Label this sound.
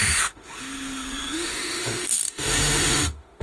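cordless drill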